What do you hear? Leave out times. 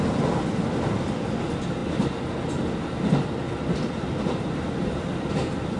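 Inside a JNR KiHa 40 diesel railcar at speed: steady running noise from its diesel engine and wheels on the rails.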